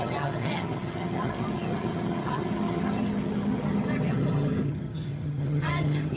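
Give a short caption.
A motor or engine running with a steady low hum under faint voices.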